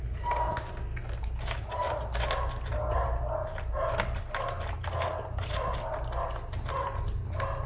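Cats eating dry kibble from a bowl, crunching, while a kitten makes short mewing sounds over and over, about two a second, as it eats.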